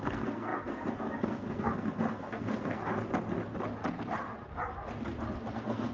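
Dogs barking in short, irregular bursts over steady background noise.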